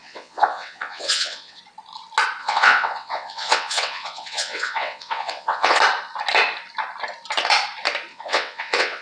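Labrador nosing and biting at dried raw pork bones in a stainless steel bowl: the hard bones clack and knock against the metal bowl and each other in irregular bursts, several a second, starting about half a second in.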